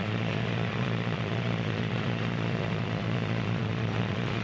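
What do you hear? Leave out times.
A large engine running steadily, a low, even drone with no changes.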